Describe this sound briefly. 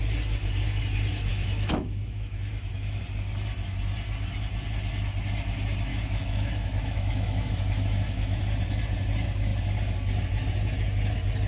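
The 1984 Ford F150's 302 small-block V8 idling steadily, with a deep, even low hum.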